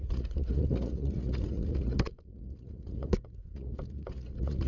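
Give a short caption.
Lineman's gaffed climbers knocking into a wooden utility pole, with clinks of pole-strap snaps and hardware, as he climbs the pole.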